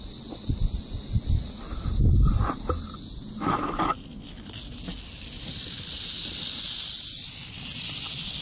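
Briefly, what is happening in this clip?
Rattlesnakes in a den buzzing their rattles as a defensive warning: a steady, high, hiss-like whirr.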